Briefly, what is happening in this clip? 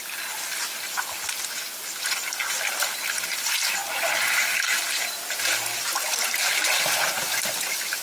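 An African elephant working its trunk in a shallow muddy puddle, making irregular soft splashing and trickling with scattered small clicks.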